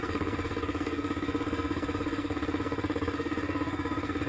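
ATV engine running steadily at low revs, an even, fast pulsing beat with no revving.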